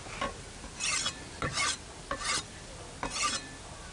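Large knife's blade scraping with short rasping strokes, five or six in a row with brief gaps between.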